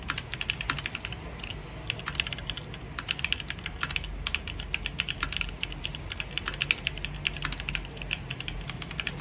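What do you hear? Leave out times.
Steady, fast typing on a 40% mechanical keyboard with stock, unlubed Gateron Yellow KS-3x47 linear switches, PBT Cherry-profile keycaps and an acrylic sandwich case: a dense, unbroken stream of keystroke clacks. The unlubed switches still have spring ping, by the uploader's account.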